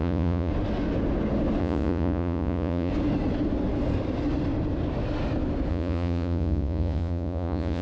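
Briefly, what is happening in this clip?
Double-stack intermodal freight train's container well cars rolling past close by: a loud, steady rumble of steel wheels on rail, with repeated clicks and clacks over the rail joints and a steady hum underneath.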